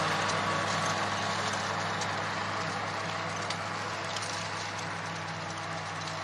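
Scania V8 diesel engine in a converted Steiger Cougar tractor working hard while pulling a cultivator. Its steady drone slowly fades as the tractor moves away.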